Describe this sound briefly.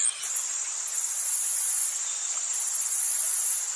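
Outdoor insect chorus: a fast, even, high-pitched pulsing trill with birds giving short, falling chirps again and again.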